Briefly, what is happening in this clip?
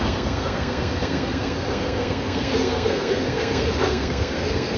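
CN freight train of tank cars rolling past: a steady rumble of steel wheels on the rails with scattered clicks.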